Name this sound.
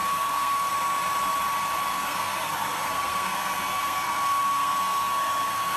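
hair dryer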